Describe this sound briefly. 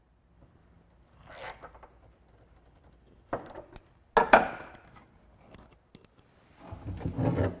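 Wood-and-tool handling sounds while a small turn button is screwed on beside a hatch opening: scattered clicks and short scrapes.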